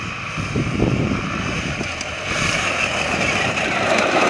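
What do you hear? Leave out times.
Quad bike (ATV) engine revving as it is ridden past on a dirt track.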